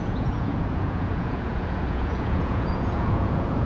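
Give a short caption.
Town street ambience heard while walking: a steady background of traffic and outdoor noise.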